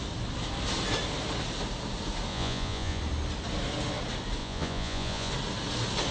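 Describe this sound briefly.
Steady mechanical din of garment-factory machinery, including an industrial pocket-ironing machine, with a few sharp clicks and knocks.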